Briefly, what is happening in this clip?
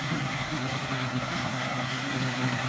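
Combine harvester running steadily while cutting standing wheat, its engine drone and the machine's mechanical noise growing gradually louder and brighter as it draws nearer.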